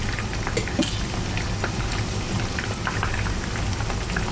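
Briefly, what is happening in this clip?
Battered pork chops frying in a pan of oil: a steady sizzling hiss with scattered pops and crackles.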